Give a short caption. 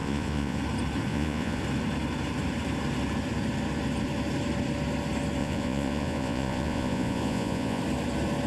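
Case IH 5130 Axial-Flow combine running while harvesting rye: a steady diesel engine and threshing-machinery drone with several steady whining tones, holding an even level throughout.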